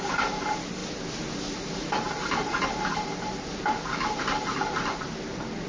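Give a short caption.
Metal sauté pan shaken and slid on a gas range's grate in three short bouts, the food rattling and sizzling in the pan.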